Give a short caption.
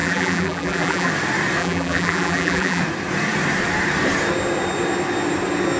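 Direct-to-garment printer printing a t-shirt.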